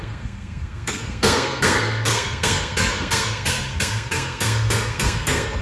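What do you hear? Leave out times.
Hammer blows on a steel pin punch, driving a hinge pin out of a Holden VC Commodore door.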